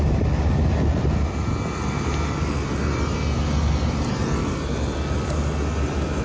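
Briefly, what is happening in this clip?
Residential air-conditioning condenser running: compressor and condenser fan giving a steady low hum. The unit is running again after its failed run capacitor was replaced.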